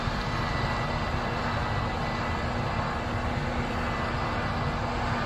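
Case IH 8230 combine harvester and a Case IH tractor running steadily side by side while the combine unloads soybeans into a grain cart on the go: an even mechanical drone with a steady hum through it.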